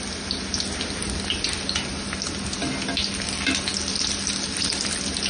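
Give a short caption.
Breaded croquettes frying in hot oil in a skillet: a steady sizzle dotted with many small crackles and pops as the oil bubbles around them.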